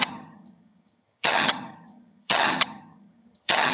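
Springfield Armory Saint Victor 9mm carbine firing four shots, a second or so apart, each shot ringing off in the indoor range.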